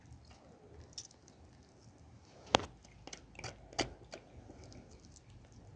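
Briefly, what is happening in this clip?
Small knife cutting and scraping raw chicken feet: scattered faint clicks and crunches.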